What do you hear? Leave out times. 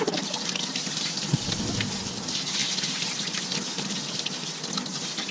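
Kitchen tap running, its stream splashing over a gutted fish and hands into a stainless-steel sink, a steady hiss as the fish is rinsed clean of blood and membranes.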